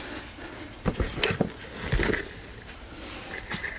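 Hands handling a brushless RC motor and its wiring while plugging in the sensor cable: scattered small clicks and knocks of plastic connectors and parts, with no motor running.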